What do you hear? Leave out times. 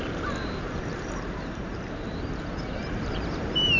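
Wild birds, most likely gulls, giving scattered short cries.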